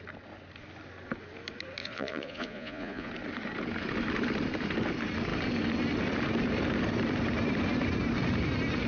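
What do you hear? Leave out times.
Electric mountain bike riding a dry dirt singletrack: tyre and drivetrain noise mixed with wind on the helmet camera's microphone.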